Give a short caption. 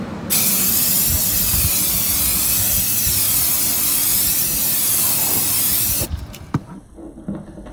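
A pneumatic pull-rivet gun hisses in a short burst as it pulls a rivet.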